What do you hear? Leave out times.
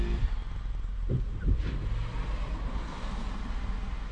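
Motor vehicle running on the road, heard from on board.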